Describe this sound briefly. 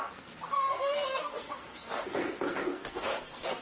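Chickens clucking.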